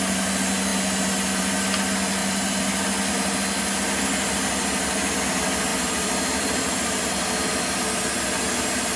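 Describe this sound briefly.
Nortec Primus P6 commercial washing machine spinning its drum: a steady motor hum with a whine that creeps slightly higher in pitch, with no pauses or reversals.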